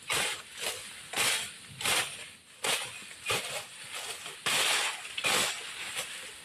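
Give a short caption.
Machete (bolo) chops slicing through grass and leafy stems as undergrowth is cleared by hand.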